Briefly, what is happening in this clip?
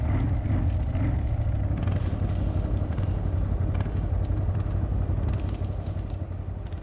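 CFMoto CForce 1000 ATV's V-twin engine running under throttle, with scattered knocks.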